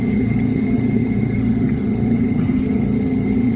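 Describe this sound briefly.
Busan Metro Line 1 subway train moving through a station, heard from inside the car: a steady low motor hum with a fainter high whine over the low rumble of the running gear.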